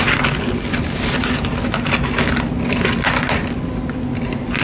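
Rustling and crinkling of a sheer organza drawstring pouch being untied and opened by hand, with a few sharp clicks and taps as a plastic eyeshadow compact is handled and lifted out.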